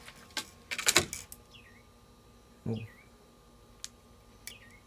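Fishing rod and reel being handled and knocking against something: a few light clicks, then a sharp clatter about a second in. Faint bird chirps come a few times.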